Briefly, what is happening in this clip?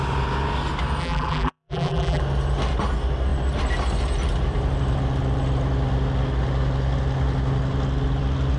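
Engines of vintage crawler-mounted cable power shovels running steadily under load while digging.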